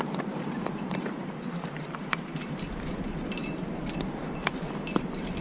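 Metal climbing gear racked on a harness, carabiners and cams, clinking lightly as the climber moves: many small scattered clicks and chinks, some with a brief ring, over a faint steady hiss.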